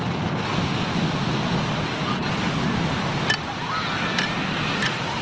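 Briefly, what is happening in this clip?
Ocean surf breaking and washing in the shallows, with wind rumbling on the microphone.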